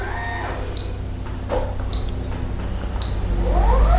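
Permobil M3 power wheelchair's elevating leg-rest actuator motor: a short whine that rises and falls at the start, then near the end a whine that climbs in pitch and holds steady as the leg rests move. A few small clicks from the switch-box buttons come in between.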